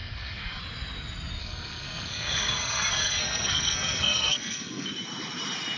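Twin Saturn AL-31F turbofans of a Sukhoi Su-27 fighter running close by, a loud jet whine over a low rumble, the whine falling slowly in pitch as the jet passes. About four and a half seconds in it cuts abruptly to another steady jet whine with less rumble.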